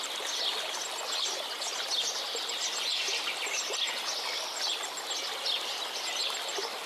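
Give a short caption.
Small birds chirping and twittering over a steady rushing hiss.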